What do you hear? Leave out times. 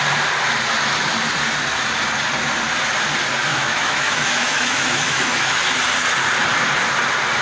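Model train running steadily round a layout: a continuous whirring of the locomotive's motor mixed with the noise of wheels running on the track.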